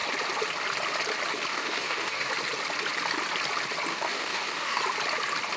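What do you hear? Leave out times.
Water of a small natural waterfall (cascade) falling and splashing steadily, an even hiss with no breaks or changes.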